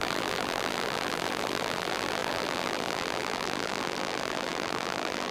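Yellowstone River rushing through whitewater rapids just above the Lower Falls: a steady, even roar of fast water.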